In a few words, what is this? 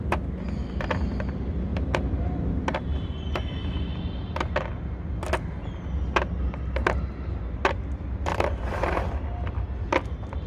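marbles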